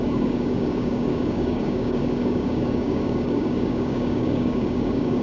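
Steady hum of a small electric motor: an even whir with one constant low tone, unchanging throughout.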